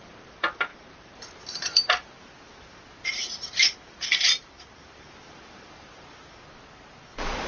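Hard charcoal sticks in a glass food container give a few sharp clinks as they are set down and handled, knocking against each other and the glass. Near the end a loud, steady rushing noise starts abruptly.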